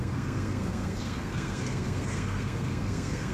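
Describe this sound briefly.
Hooded crow cawing.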